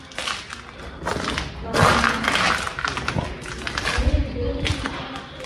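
Footsteps crunching and scuffing on grit and debris over a concrete floor, in irregular steps, the loudest about two seconds in.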